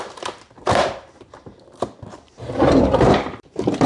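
Hard plastic battery case being handled as its lid is worked loose and lifted off: a sharp knock near the start, another about a second in, a longer scraping, rattling stretch around three seconds in, and a final knock near the end.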